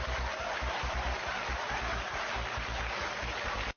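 Studio audience laughing and applauding, a dense steady clatter that cuts off suddenly just before the end.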